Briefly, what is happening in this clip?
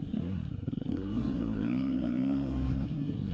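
2013 KTM 250 XC-F's four-stroke single-cylinder dirt bike engine revving up and down continuously as the bike is ridden hard on a motocross track, with frequent clatter and knocks from the bike over the terrain.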